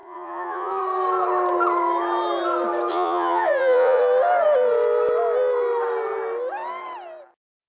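A pack of wolves howling together, several overlapping howls sliding up and down in pitch over one long held note. It fades in at the start and fades out near the end.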